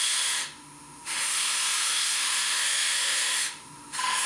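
Lathe tool cutting the underside of a spinning wooden plate blank, a steady hissing cut with shavings coming off. It stops twice for about half a second as the tool comes off the wood.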